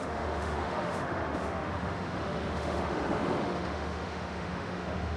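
A steady low motor hum over an even outdoor noise of wind and water.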